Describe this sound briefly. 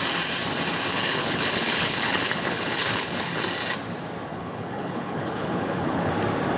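Stick-welding arc from a 3/32-inch 6010 electrode at about 68 amps, DC electrode positive, running the open-root pass on a steel pipe joint: a dense, steady crackle.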